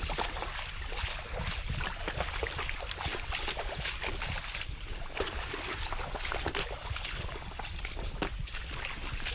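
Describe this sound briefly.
River water running, with wind rumbling on the microphone and many short knocks and ticks scattered through it.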